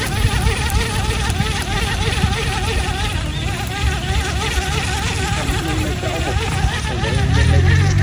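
Swarm of mosquitoes whining close to the microphone, many wavering high tones overlapping, over a low rumble. A steady low hum joins near the end.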